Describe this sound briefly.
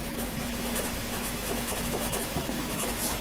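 Felt-tip pen writing on paper: faint, short scratching strokes as words are written out.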